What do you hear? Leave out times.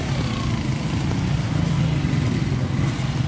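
Motorcycles and a car passing on a wet road in the rain: a steady low engine drone over an even hiss.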